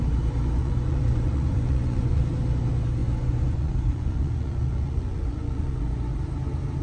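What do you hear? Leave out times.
Semi truck's diesel engine running with road noise, heard from inside the cab: a steady low rumble.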